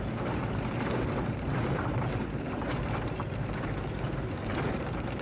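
A vehicle driving on a rough dirt road, heard from inside the cabin. The engine hums steadily, with irregular knocks and rattles from the bumpy road.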